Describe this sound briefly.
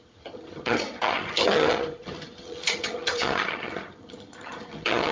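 Foosball table in play.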